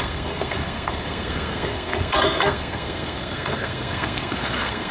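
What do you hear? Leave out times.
Steel bolts and the steel rake bar being handled during assembly: scattered small metal clinks and taps.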